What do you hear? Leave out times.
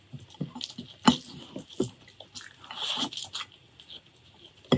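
Close-miked eating with the hands: fingers squishing and scooping curry-soaked rice off a plate, with wet chewing and lip smacks coming as irregular clicks and smacks.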